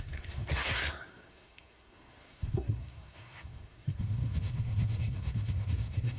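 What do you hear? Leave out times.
Spektrum Noir Colour Blend coloured pencil scratching on paper in quick strokes, filling in a colour-chart swatch.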